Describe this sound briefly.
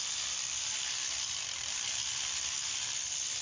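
Power ratchet running steadily with a high-pitched whir, driving in the accessory bracket bolts.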